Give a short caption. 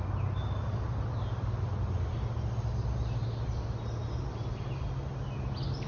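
Wild songbirds chirping in woodland, many short high calls scattered throughout, over a steady low rumble.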